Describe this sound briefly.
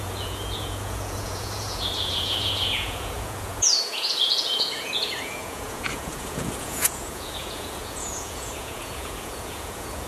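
Spring woodland songbird chorus.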